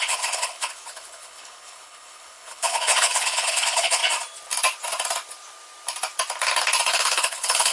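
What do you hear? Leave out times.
Hand tools working a wooden cue butt.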